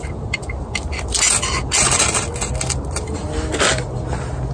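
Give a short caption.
Dry birch bark being torn and snapped by hand.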